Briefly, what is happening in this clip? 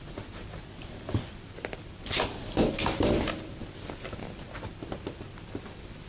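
Handling noise.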